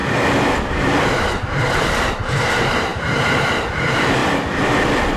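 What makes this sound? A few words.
railway crossing train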